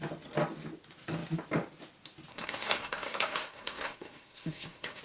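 A deck of tarot cards being shuffled by hand: a run of irregular soft card snaps, slides and taps.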